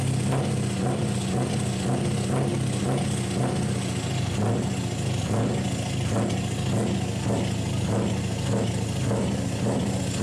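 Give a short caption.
Heavy truck's diesel engine idling steadily, heard close up at its chrome side-exit exhaust pipe.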